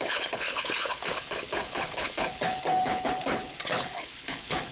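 Wire whisk beating parsnip and potato puree in a metal pot, scraping the pot in quick, irregular strokes several times a second. A faint steady tone joins about two seconds in.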